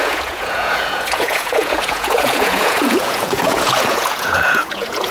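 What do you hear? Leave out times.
Shallow river water rippling and lapping around wading anglers, with small splashes throughout.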